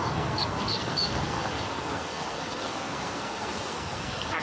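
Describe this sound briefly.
Eastern spot-billed duck ducklings peeping in quick runs of high-pitched calls, in two bouts, with a few louder single calls in between.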